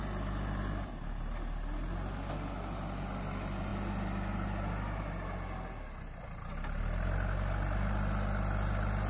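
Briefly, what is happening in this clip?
JCB 3DX backhoe loader's diesel engine running.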